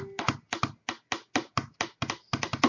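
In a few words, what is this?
tapping box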